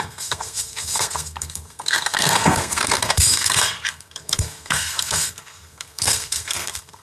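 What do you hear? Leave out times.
Metal rope-access hardware, carabiners and a descender, clicking and clinking in irregular bursts as it is handled on the rope.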